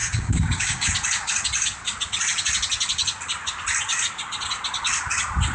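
A flock of grackles calling from the trees in a dense, rapid chatter of short, sharp chips and clicks, many a second: agitated alarm calls at a person they are mobbing.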